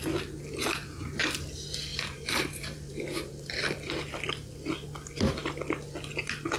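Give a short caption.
Close-up crunching and chewing of crispy curly fries: irregular sharp crunches, clustered at times, with quieter chewing between.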